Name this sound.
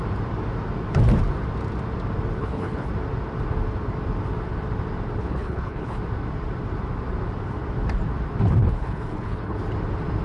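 car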